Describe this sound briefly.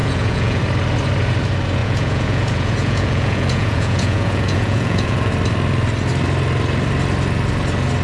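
Engine of a slow-moving vehicle driving across grass, running steadily with a constant low drone and a few faint light clicks.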